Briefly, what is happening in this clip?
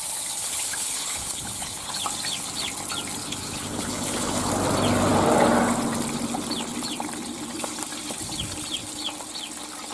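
Fish deep-frying in hot oil in an iron kadai: a steady sizzling hiss with scattered crackles and pops.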